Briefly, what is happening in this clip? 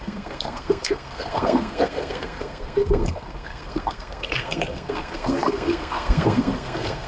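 Small waves lapping and splashing against shoreline rocks, in irregular little gurgles and splashes.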